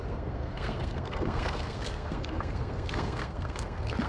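A hooked trout splashing at the surface as it is reeled in close to the bank: a scatter of quick, irregular splashes over a steady low rumble.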